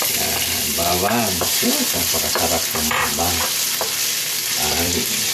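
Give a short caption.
Chopped garlic sizzling in hot cooking oil in a stainless steel pot, stirred with a wooden spoon that clicks and scrapes against the pan. It is the first stage of sautéing, frying the garlic toward golden brown.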